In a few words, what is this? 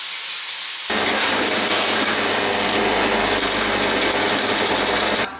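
drill press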